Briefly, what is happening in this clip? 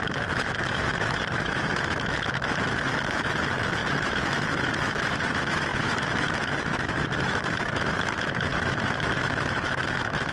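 Hard plastic wheels of a Big Wheel ride-on trike rolling fast down an asphalt street, heard from a camera mounted on the trike: a loud, steady rolling and rattling noise.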